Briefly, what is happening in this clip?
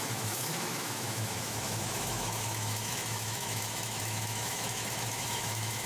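1965 Ford Mustang K-code 289 V8 being started.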